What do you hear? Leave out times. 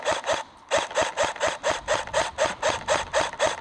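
Airsoft guns firing in a bare concrete hall.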